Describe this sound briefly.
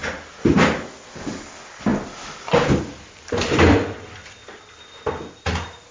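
A string of irregular knocks and rustles from handling and moving about, about nine in all.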